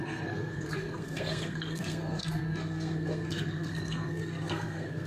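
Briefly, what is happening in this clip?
Close-up eating sounds: wet chewing and lip smacks, and fingers working food on a steel tray. They come as many small scattered clicks over a steady low hum.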